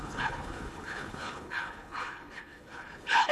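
A woman gasping and panting in short breathy bursts, then two louder high cries that fall in pitch about three seconds in.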